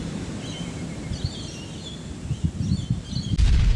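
Outdoor ambience of birds chirping over a low rumbling wind noise, then a single loud boom near the end that fades away over a second or two.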